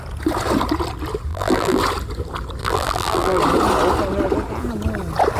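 Uneven splashing and sloshing of shallow muddy field water as hands grope into a burrow in a flooded rice paddy.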